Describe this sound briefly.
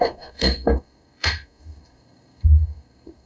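Rusty metal airgun parts clattering and knocking in a wooden crate as they are lifted out and set down.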